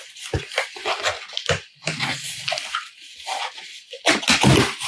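Corrugated cardboard box being opened by hand: the lid's flaps and tabs are pried loose with scattered scrapes and clicks of cardboard. The loudest scraping comes about four seconds in, as the lid comes free.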